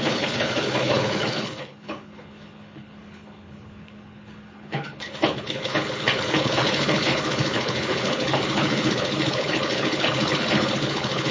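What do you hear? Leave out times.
Sewing machine stitching along a salwar waistband.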